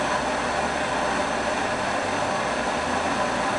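Daiso one-touch gas torch on a CB butane canister burning with a steady, even hiss: the flame is burning stably.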